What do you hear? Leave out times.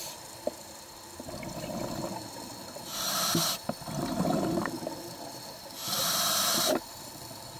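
A scuba diver breathing through a regulator: a hiss from the demand valve on each inhale.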